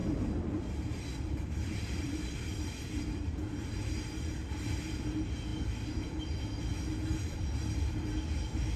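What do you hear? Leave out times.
Sydney Trains double-deck electric trains running on the tracks below.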